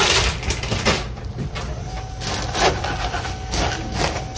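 Wooden spoon stirring crunchy fried potato sticks through a creamy codfish mixture in a pan: irregular dry crunching and rustling strokes, with a louder rustle in the first second.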